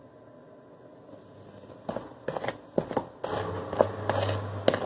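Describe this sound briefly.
A utensil stirring dry flour, sugar and salt in a plastic mixing bowl.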